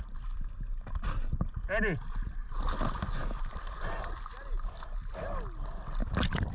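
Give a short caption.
Water gurgling, splashing and sloshing around a diver's camera as he swims with a speared fish, muffled and irregular.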